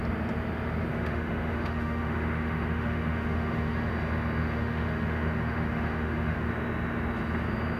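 A steady low machine hum with a hiss, even throughout.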